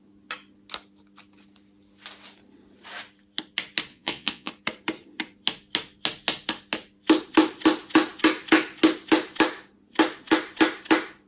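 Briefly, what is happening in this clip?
Mallet tapping a piston down through a homemade band ring compressor into the engine block's cylinder bore. It starts as scattered clicks and light taps.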